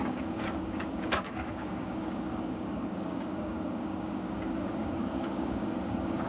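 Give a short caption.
JCB backhoe loader's diesel engine running steadily under load, with irregular knocks and cracks as the bucket scrapes and breaks into rock.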